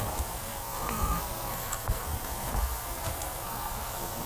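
A few faint computer mouse clicks over a steady low hum of room and microphone noise, with one sharper click near the end.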